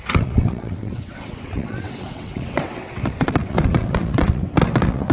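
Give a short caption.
Aerial fireworks going off.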